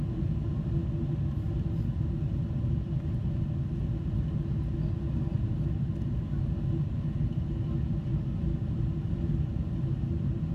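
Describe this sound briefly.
Engine and airflow noise inside the cabin of a Boeing 777-300 climbing after takeoff: a steady low rumble with a faint hum over it.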